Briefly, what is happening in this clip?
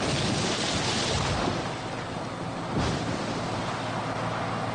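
Brick masonry arch collapsing: bricks and rubble crashing and rumbling down.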